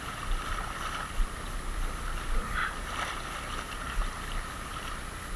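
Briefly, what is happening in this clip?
Fast, shallow river current washing steadily around a wading angler, faint, with a few short louder splashes.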